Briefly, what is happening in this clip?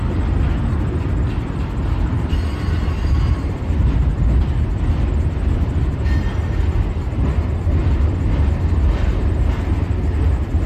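Double-stack intermodal freight cars rolling slowly over a steel girder bridge: a steady low rumble of wheels on rail.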